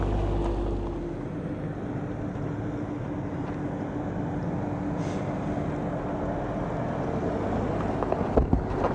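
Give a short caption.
The turbocharged 2.4-litre flat-four of a 2022 Subaru Outback Wilderness running at low speed as the car crawls over a steep rocky dirt trail. Its tyres crunch over gravel and rocks.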